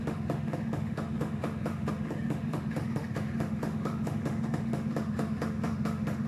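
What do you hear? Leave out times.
Restored 1991 Yamaha SS110's two-stroke single-cylinder engine running on the stand.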